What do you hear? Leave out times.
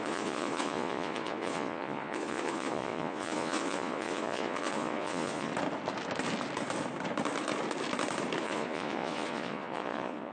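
Aerial fireworks going off in a dense, continuous barrage of sharp pops, bangs and crackles.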